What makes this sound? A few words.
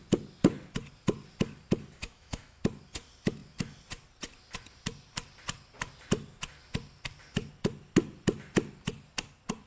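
mortar and pestle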